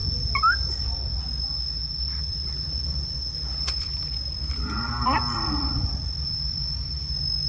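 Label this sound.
voice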